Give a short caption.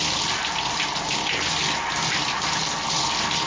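Handheld shower head spraying water onto a man's hair over a bathtub: a steady rush of running water.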